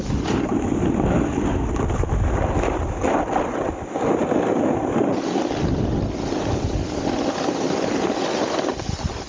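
Snowboard sliding and scraping over icy, hard-packed snow, with wind buffeting the microphone in a steady rush.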